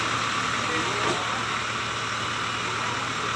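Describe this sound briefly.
Fire truck engine idling steadily, a constant low hum under an even noise.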